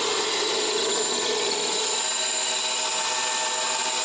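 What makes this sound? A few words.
metal lathe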